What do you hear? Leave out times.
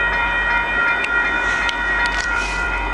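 Diesel locomotive running.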